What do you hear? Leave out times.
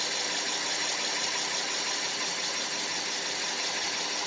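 Metal lathe turning a PTFE (Teflon) cylinder, the cutting tool making a steady scraping noise along the plastic over the hum of the spinning chuck and spindle.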